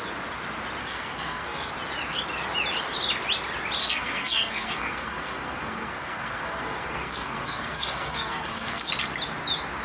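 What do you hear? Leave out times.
Small songbirds chirping and twittering in repeated bursts over a steady rushing background noise.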